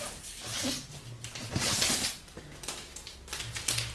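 Plastic treat packets and a cardboard box rustling and crinkling as they are handled, in several short bursts, the loudest about halfway through.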